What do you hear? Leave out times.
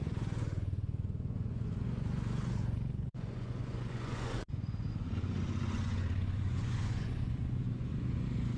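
Motorcycle riding along the road: engine running under a heavy rush of wind noise. The sound changes abruptly several times, as short riding segments are joined together.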